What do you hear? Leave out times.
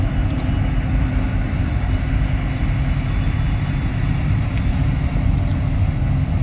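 Krone Big X forage harvester chopping maize, with tractors running alongside: a continuous, steady engine drone with a thin high whine above it.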